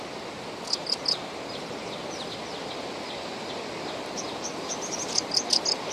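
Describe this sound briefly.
Steady distant rush of ocean surf breaking on a rocky shore. Over it, high insect chirping comes in short rapid bursts.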